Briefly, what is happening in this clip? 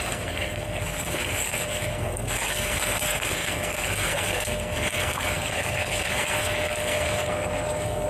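Leaves, stems and dry grass rustling and brushing as someone pushes on foot through dense undergrowth.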